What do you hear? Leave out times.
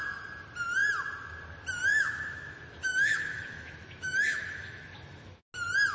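Asian koel calling.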